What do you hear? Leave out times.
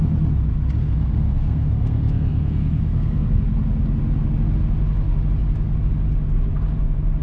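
Steady low rumble of a car's engine and tyres while it drives slowly.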